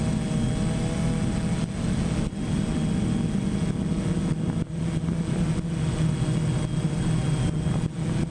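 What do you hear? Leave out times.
DJI Phantom quadcopter's motors and propellers humming in flight, picked up by the camera on the drone itself.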